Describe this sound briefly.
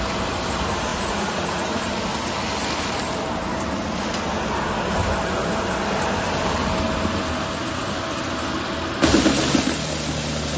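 Shark upright vacuum cleaner running over carpet, sucking up small gravel pebbles with a steady drone.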